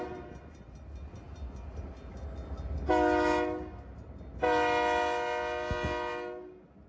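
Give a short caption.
Nathan K3LA air horn on a CN EMD GP38-2 locomotive sounding the grade-crossing signal, long, long, short, long, over the diesel engines' rumble as the two locomotives draw near and pass.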